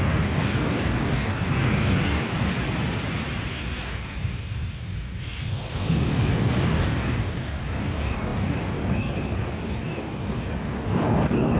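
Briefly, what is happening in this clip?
Ocean surf.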